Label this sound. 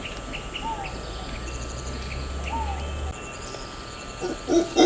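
animal call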